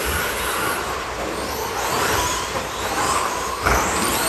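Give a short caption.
Electric RC stadium trucks racing: the high whine of their 13.5-turn brushless motors rises again and again as they accelerate, over steady tyre and drivetrain noise.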